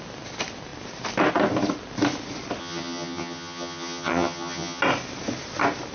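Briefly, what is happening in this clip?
Thin plastic bag rustling and crinkling in the hands as it is untied and opened, in irregular bursts.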